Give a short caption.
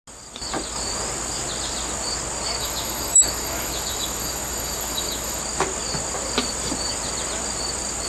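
Late-summer insects chirring.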